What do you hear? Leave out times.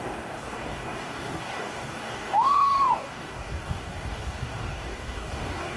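Shallow stream water running steadily over rocks.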